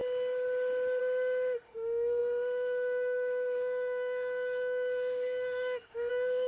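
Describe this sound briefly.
Steam locomotive whistle on a small H.K. Porter engine, blowing a series of long blasts. Three come close together.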